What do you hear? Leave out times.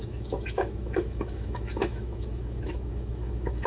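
A silicone spatula scraping thick dip out of a blender jar, with a dozen or so scattered short clicks and knocks as spatula and jar tap together, over a steady low hum.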